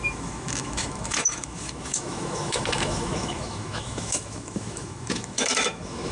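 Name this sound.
metal tools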